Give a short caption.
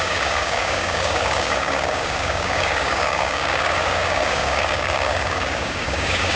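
Airbus AS350B3 single-engine turboshaft helicopter hovering low.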